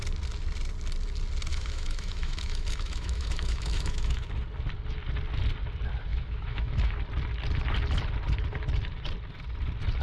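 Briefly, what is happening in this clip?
Wind buffeting a camera microphone carried by a runner, a steady low rumble, with the crunch and knock of running footsteps and the camera jostling on the trail.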